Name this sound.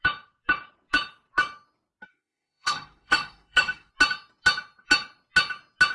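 hammer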